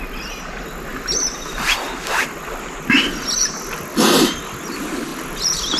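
Canoe on calm water: soft paddle splashes and drips, with one louder, short paddle stroke about four seconds in. Faint high chirping runs behind it.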